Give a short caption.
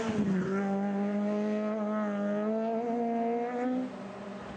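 Rally car engines at full throttle.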